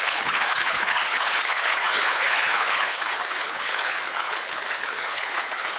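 Audience applauding steadily, the clapping easing off slightly about halfway through.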